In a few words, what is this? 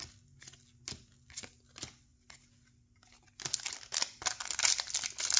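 trading cards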